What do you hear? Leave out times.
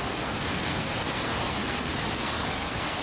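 Heavy thunderstorm rain pouring down in a steady, dense hiss.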